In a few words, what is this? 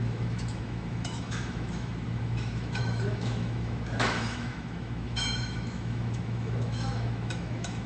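cutlery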